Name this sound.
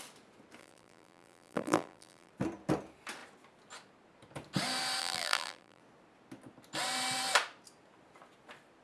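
electric screwdriver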